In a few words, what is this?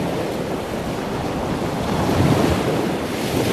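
ocean waves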